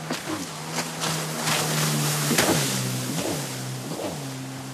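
Boat engine running steadily under a rush of water and wind noise, its pitch swooping quickly up and back down three times in the second half.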